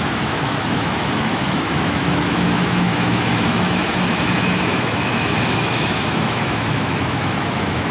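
Steady rushing background noise, like distant traffic, with a faint low hum; no separate lapping sounds stand out.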